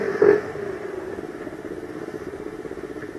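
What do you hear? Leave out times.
KTM RC sport bike's single-cylinder engine and exhaust running at low riding speed.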